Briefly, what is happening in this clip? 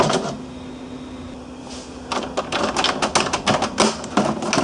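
HP Photosmart C5280 inkjet printer mechanism running a cartridge alignment: the print carriage and paper feed whir and clatter in bursts.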